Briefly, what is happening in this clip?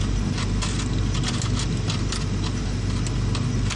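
Light, scattered clicks and taps of wires and a soldering iron being handled while cables are soldered onto a lead.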